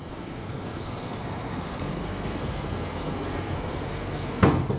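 Steady, even traffic-like background noise. About three-quarters of the way through comes a single loud bang of a door being shut.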